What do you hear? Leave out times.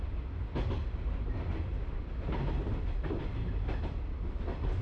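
Electric local train running along the line, heard from inside the rear car.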